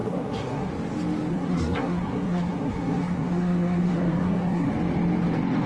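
A NASCAR Cup car's V8 engine running at speed on the track, its steady note growing louder as the car approaches.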